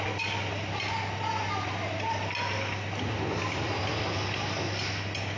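A cooking utensil stirring meat in a frying pan on an induction hob, knocking against the pan with a few sharp irregular clicks over a steady low hum.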